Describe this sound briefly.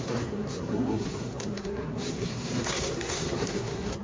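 Phonebook paper being push-cut again and again on the very sharp edge of a Kershaw Skyline clamped in a Wicked Edge sharpener.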